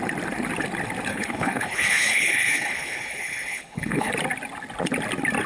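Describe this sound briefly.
Underwater audio from a diving camera.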